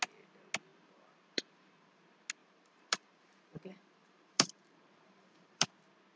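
Computer keyboard keys pressed one at a time in slow, uneven typing: about ten sharp clicks, each a second or so apart, with one duller knock a little past the middle.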